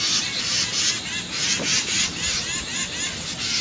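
A mixed flock of songbirds (chickadees, titmice, wrens and blue jays) scolding all at once, a dense overlapping chatter of short, high chirps. It is a mobbing chorus, the alarm small birds raise when something has disturbed them in a tree.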